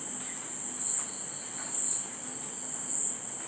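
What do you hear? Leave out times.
Crickets chirping: a steady, high-pitched pulsing trill that keeps going without a break.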